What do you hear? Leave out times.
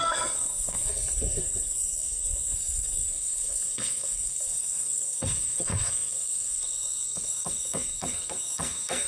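Hand hammering on a wooden log frame.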